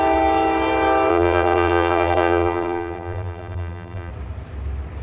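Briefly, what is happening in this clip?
Diesel freight locomotive air horn sounding the grade-crossing signal: two long blasts, one short and a final long one, growing louder as the train approaches.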